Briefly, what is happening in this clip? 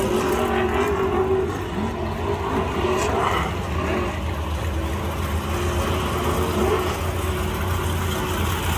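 BriSCA F1 stock cars' V8 engines racing on a shale oval, several cars together, loud and continuous. A deep steady drone runs underneath while the engine notes rise and fall in pitch as the cars accelerate and lift for the bends.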